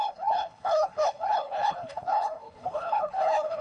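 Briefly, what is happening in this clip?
Swans honking.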